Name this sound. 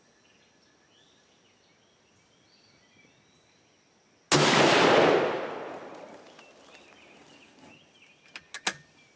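rifle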